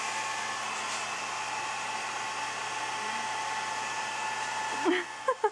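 Small hand-held hair dryer running, a steady rushing blow with a faint motor whine, until its noise drops about five seconds in. A few short, high voice sounds follow near the end.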